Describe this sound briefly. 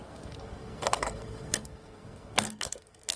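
A car tyre crushing a small hard-plastic toy cup.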